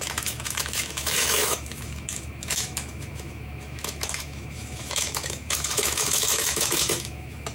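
A small sachet of baking powder crinkling and tearing as it is opened and shaken out over a bowl, in short faint bursts, the loudest spells about half a second in and again near the end.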